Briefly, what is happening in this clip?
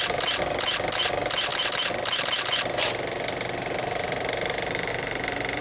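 Drone motors and propellers humming steadily.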